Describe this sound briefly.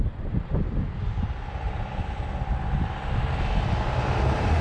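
Mazda CX-9 engine heard from inside the cabin, running steadily while the car stands on the sand.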